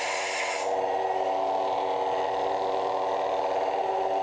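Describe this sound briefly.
Lightsaber sound boards humming steadily through their small speakers.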